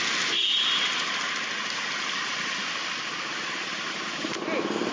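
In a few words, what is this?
outdoor ambience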